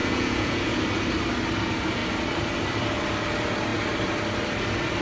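Concrete mixer's engine running steadily with a constant low hum, starting abruptly after a brief dropout just after the start.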